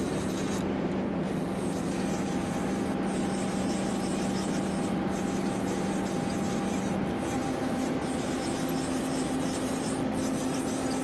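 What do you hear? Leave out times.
1997 Amera Seiki TC4L CNC turning center running while its axes are jogged: a steady machine hum and hiss, with tones that start and stop as the slides move.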